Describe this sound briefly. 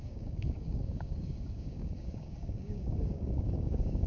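Wind buffeting the camera microphone in gusts, a loud low rumble that swells and fades, with indistinct voices underneath.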